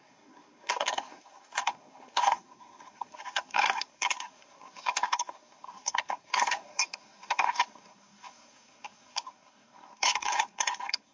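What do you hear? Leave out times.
Wooden boards and hand tools handled on a wooden workbench: scattered knocks and clacks.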